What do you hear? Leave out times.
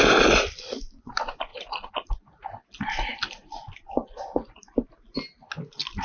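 A person eating thick noodles in beef noodle soup.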